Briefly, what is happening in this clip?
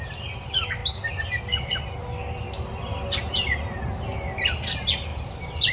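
Dawn chorus of several songbirds singing and calling at once, quick chirps and whistled notes overlapping without a break.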